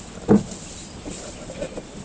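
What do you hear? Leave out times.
Gouda cheese grated on a plastic grater with metal teeth.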